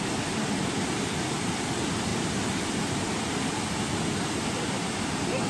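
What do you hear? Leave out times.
Steady, even rushing roar of a large waterfall in full monsoon flow, with no changes in it.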